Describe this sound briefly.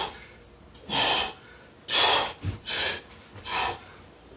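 A man breathing hard and forcefully from exertion during a set of dumbbell push-ups.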